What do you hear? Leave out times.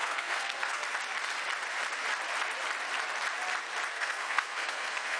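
Large audience applauding: dense, steady clapping that keeps up without a break.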